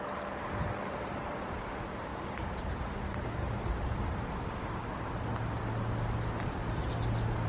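Small birds chirping in short, quick notes, more often in the second half, over a steady outdoor rush. A low steady hum swells from about halfway through.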